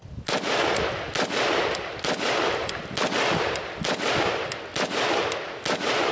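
Romanian CGR AK-47 rifle firing 7.62x39 steel-case ammunition in steady single shots, about one a second, each shot trailing off in echo.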